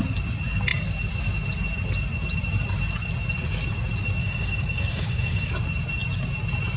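Steady high-pitched drone of insects calling in the grass, over a constant low rumble. There is a sharp click about half a second in, and in the second half faint short falling chirps repeat about twice a second.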